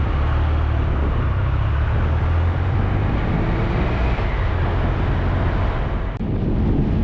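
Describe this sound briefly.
Motorcycle riding along an open road: a steady engine rumble mixed with wind noise on the microphone.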